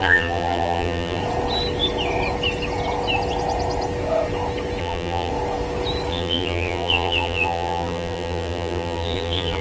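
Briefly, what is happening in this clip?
Birds calling: many short, high chirps, each falling in pitch, over lower clucking calls, with a steady low electrical hum underneath.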